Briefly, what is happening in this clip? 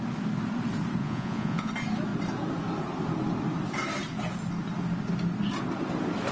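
Steady low machine hum of a commercial kitchen, with a few light clinks scattered through it.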